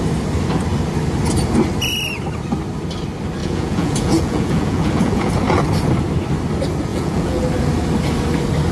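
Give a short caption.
Komatsu PC210 long-arm excavator's diesel engine running steadily under load.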